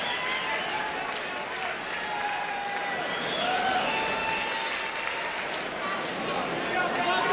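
Arena crowd cheering and shouting, many voices at once with some applause, growing louder near the end.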